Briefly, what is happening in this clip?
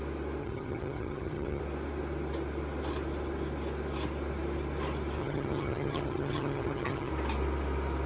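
Sany SY75C excavator's diesel engine running steadily while the boom, arm and bucket are worked hydraulically.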